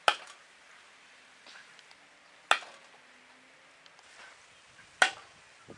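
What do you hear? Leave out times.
Steel kunai throwing knives striking and sticking into a wooden stump: four sharp hits.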